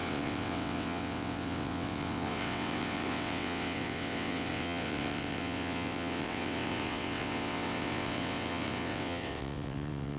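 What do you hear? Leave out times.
Engines of a Craftsman riding garden tractor and its pull-behind Craftsman roto tiller running steadily while tilling.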